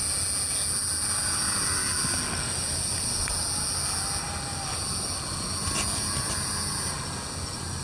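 Steady chorus of insects, a high-pitched drone, over a low rumble, with a single sharp click about three and a half seconds in.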